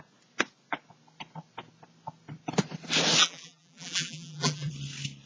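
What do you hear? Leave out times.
Handling noise while a device is plugged in to charge: scattered clicks, knocks and rustling.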